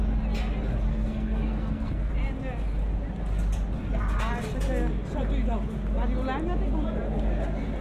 franeker: voorstraat - the city, the country & me: fair soundwalk
fair during the frisian handball tournament pc (franeker balverkaatsdag)
the city, the country & me: august 1, 2012